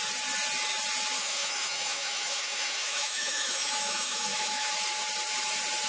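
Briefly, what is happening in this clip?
Table saw fitted with a dado blade running steadily with a constant whine, cutting dados in an MDF panel pushed through on a crosscut sled; it gets somewhat louder in a few stretches as the blade works through the board.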